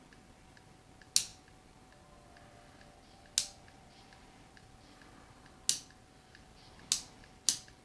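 Sharp clicks of a headphone A/B switch box being flipped back and forth, five in all, irregularly one to two seconds apart. The switching is done while matching the volume of a tube amplifier against a solid-state amplifier.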